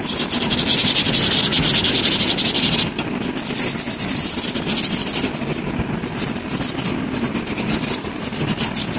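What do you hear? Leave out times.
Brass bowl being hand-sanded with a sheet of abrasive paper.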